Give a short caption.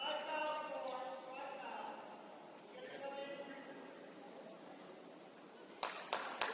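Indistinct voices calling out across a large, echoing gymnasium during a basketball game.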